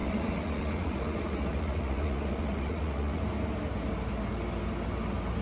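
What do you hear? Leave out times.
Twin diesel locomotives pulling a departing passenger train past at close range.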